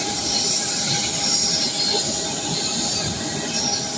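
Jet airliner on the apron: a steady rushing hiss with a constant high whine, unchanging throughout.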